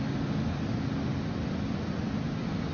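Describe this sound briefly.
Ship's engines and deck machinery running in a steady low drone.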